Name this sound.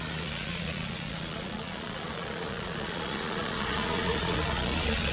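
traffic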